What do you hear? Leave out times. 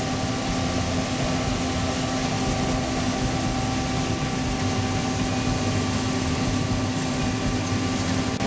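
John Deere combine running steadily while harvesting corn, heard from inside the cab: a constant machine drone with a steady hum.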